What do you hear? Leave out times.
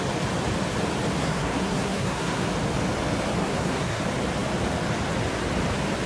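Steady rush of water released through a timber crib dam, churning over the rocks below it.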